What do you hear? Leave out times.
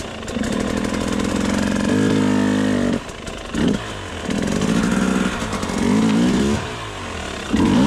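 Enduro motorcycle engine revving up and down over and over in short throttle bursts.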